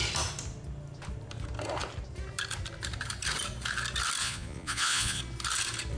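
Hard plastic toys clicking and clattering as they are handled and shifted in a cardboard box: one sharp click under half a second in, then a run of rattling knocks from about two and a half seconds in.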